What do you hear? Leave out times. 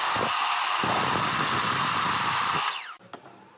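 Electric miter saw running steadily with a high whine as it crosscuts a stack of wooden strips into small blocks.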